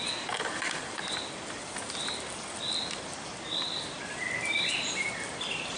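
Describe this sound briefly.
Outdoor birdsong.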